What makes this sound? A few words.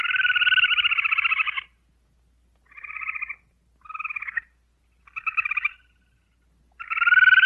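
animal call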